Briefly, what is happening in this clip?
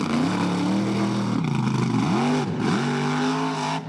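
Supercharged big-block Chevy V8 of a mud-bog mega truck running steadily.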